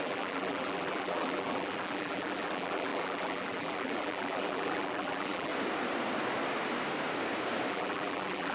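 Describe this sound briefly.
Steady splashing of breaststroke swimmers racing in a large indoor pool, blended into the echoing noise of the pool hall.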